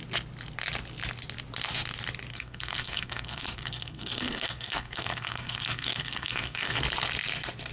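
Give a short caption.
Foil Pokémon card booster pack wrapper being torn open and crinkled by hand: irregular crackling and rustling of the foil.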